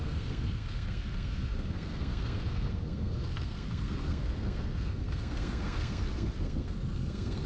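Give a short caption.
Wind buffeting the microphone during a ski run, a loud steady rumble, with skis hissing and scraping over packed snow.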